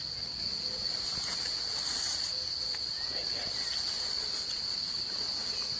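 Crickets calling in a steady, unbroken high-pitched chorus.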